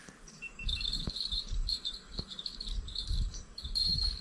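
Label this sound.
insect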